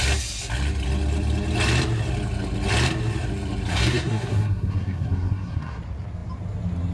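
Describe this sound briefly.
Pickup truck engine revving hard and held at high revs during a burnout, a steady low drone throughout.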